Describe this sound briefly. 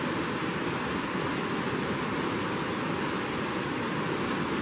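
Trahlyta Falls, a tiered cascade spilling over rock ledges, rushing steadily.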